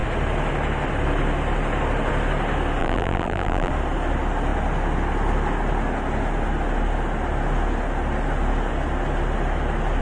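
Heavy truck engine idling: a steady low drone that holds the same speed throughout.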